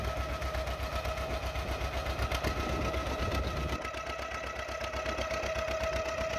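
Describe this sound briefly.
A John Deere D's two-cylinder engine running under heavy load with rapid, even popping as it drags a tractor-pull weight sled.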